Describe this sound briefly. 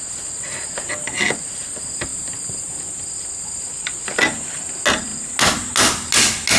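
Sharp knocks of hand tools striking a green bamboo pole as it is cut: scattered single knocks.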